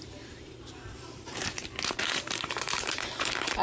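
Plastic wax-melt packaging crinkling as it is picked up and handled. It starts about one and a half seconds in as a run of irregular crackles that grows louder.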